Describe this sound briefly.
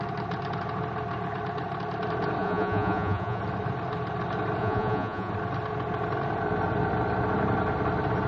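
A boat's motor running steadily as the wooden boat moves along the river.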